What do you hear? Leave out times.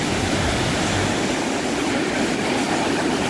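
Ocean surf washing steadily onto a sandy beach.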